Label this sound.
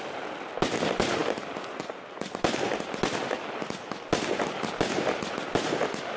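fireworks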